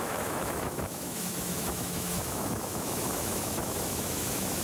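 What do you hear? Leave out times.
Motorboat running at speed: wind buffeting the microphone over the rush of water along the hull and the churning wake.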